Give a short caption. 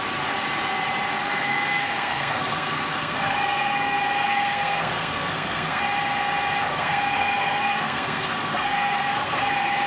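Index ABC CNC turning center running under power: a steady hissing machine hum with a constant motor whine.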